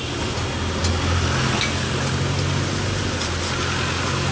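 Street traffic with a vehicle engine running nearby: a low, steady hum that grows stronger about a second in, over general road noise.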